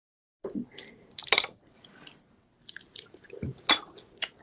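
A person chewing mango: wet, smacking mouth sounds and small clicks in irregular short bursts, starting about half a second in.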